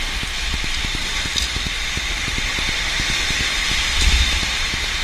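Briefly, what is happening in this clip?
Steady hiss of sea surf washing on the beach, with wind rumbling on the microphone.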